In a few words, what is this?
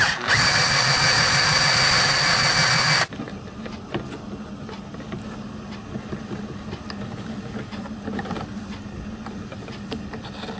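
power tool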